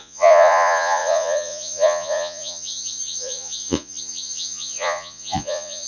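A distant dog barking a few times, loudest about half a second in. Behind it run a steady high insect drone and a quick run of chirps.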